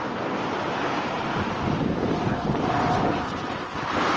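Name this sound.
jet engine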